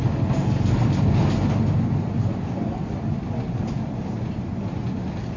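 The 225 hp MAN D0834 four-cylinder inline diesel engine of a Volkswagen 17-230 OD Euro V bus running: a steady low drone that eases a little about one and a half seconds in.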